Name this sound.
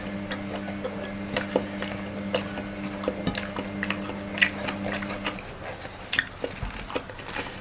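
chewing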